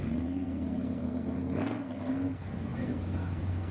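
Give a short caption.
Loud, low engine exhaust of old hot rods cruising slowly past.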